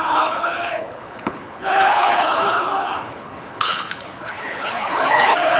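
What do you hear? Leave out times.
Baseball crowd calling out and cheering, many voices overlapping and swelling in loud stretches, with a couple of sharp knocks among them.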